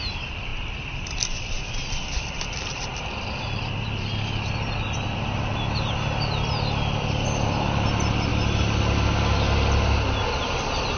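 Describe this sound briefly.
A passing motor vehicle's engine.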